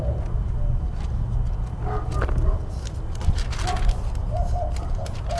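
A bird calling in short, repeated low notes over a steady low outdoor rumble, with brief rustling now and then.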